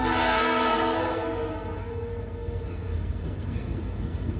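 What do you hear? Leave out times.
Diesel freight locomotive's air horn sounding a chord for the grade crossing as the train approaches. It gives a long blast.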